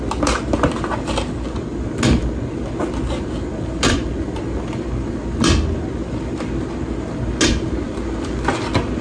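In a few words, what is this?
steamer basket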